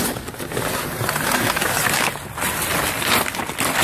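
Plastic feed bags crinkling and rustling as they are handled, a continuous crackle of many small ticks.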